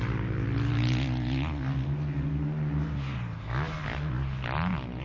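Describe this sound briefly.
Motocross dirt bike engines revving up and down over a steady low engine drone.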